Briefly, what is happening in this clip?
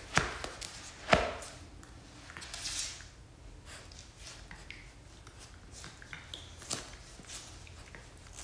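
Two Norfolk terriers wrestling in a plush dog bed.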